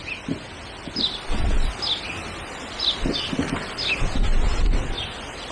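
Wind buffeting the microphone in two strong low gusts, with a bird repeating short falling chirps between them.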